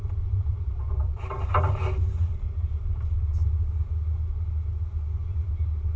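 Steady low rumble of a vehicle driving slowly over a gravel and cobble shoreline, heard through a camera mounted on its hood. About a second in there is a brief rush of louder noise.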